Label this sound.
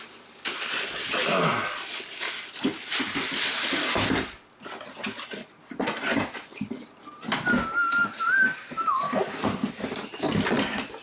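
plastic wrapping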